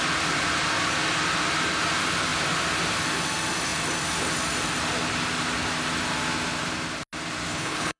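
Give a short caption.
Sawmill machinery running steadily: the band saw and the hydraulic log carriage's motors, a constant mechanical hum with a few steady tones, as the carriage moves a log up toward the blade.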